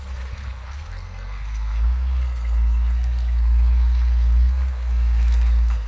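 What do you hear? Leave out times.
Creek water trickling over rocks, as a steady wash of noise.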